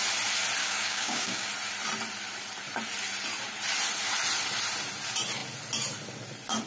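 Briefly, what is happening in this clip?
Hot oil sizzling loudly in a steel kadai as green leaves go into a tempering of garlic and dried red chilli.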